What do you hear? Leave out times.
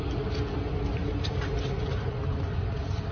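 Steady low rumble and hiss with a faint hum running through it, and a few light ticks.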